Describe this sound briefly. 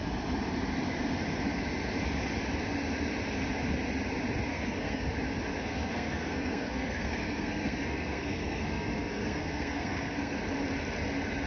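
Container freight train hauled by an electric locomotive passing close by, the wagons rolling past on the rails in a steady, loud run of wheel-on-rail noise.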